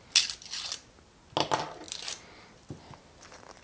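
A crisp fortune cookie being broken open by hand to get at its paper fortune: two short crunching, crackling bursts, about half a second in and again about one and a half seconds in, then a faint tick as the slip is pulled free.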